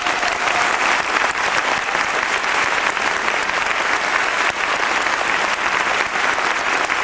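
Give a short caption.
Theatre audience applauding.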